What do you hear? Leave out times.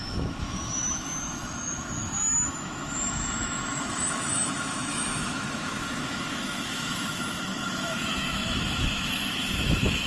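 Air ambulance helicopter's turbine engines starting up.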